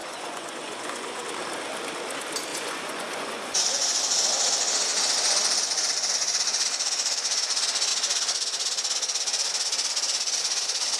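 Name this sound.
model steam locomotive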